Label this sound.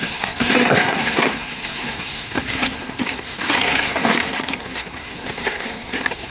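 ice cubes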